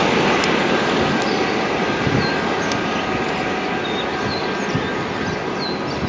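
Passenger train rolling away on the rails, its steady rumble slowly fading as the last carriage recedes. Small birds chirp faintly over it in the middle seconds.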